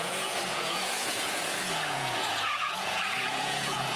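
Chevrolet Chevette drift car's engine revving, its pitch rising and falling again and again, while the rear tyres spin and squeal through a smoky drift.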